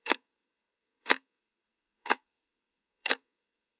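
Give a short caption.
Clock ticking as a quiz countdown timer.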